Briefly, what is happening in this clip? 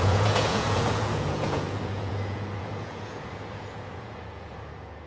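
JR Shikoku 2700 series diesel limited express passing close by.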